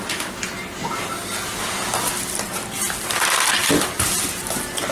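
Plastic bags rustling and crinkling as hands reach into a plastic-lined styrofoam shipping box. Light scattered clicks come first, then a louder burst of crinkling a little past halfway through.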